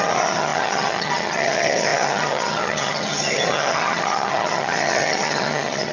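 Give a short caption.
Indoor arena ambience: a basketball bouncing on the hardwood court over a continuous murmur of crowd voices.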